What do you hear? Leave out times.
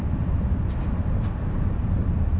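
Passenger train running along the track, heard from inside the carriage: a steady, low rumble of wheels on rails.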